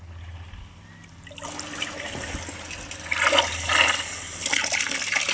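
Water churning and splashing as a submerged 3D-printed centrifugal pump, driven by a 24 V drill motor run on 12 V, starts up at low speed and pushes water up its PVC outlet pipe. The water noise starts about one and a half seconds in and grows louder.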